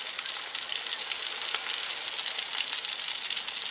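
Fluke (summer flounder) fillet frying in butter in a cast-iron skillet: a steady, crackling sizzle.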